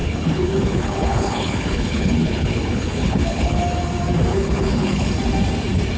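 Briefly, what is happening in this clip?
Diesel-hauled Enterprise passenger train pulling out past the platform: carriages rumbling by, wheels clicking over rail joints and squealing in short tones on the curving track.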